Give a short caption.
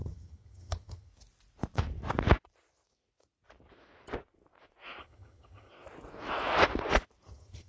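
Fabric rustling and scattered knocks of handling right at the phone's microphone, in irregular bursts.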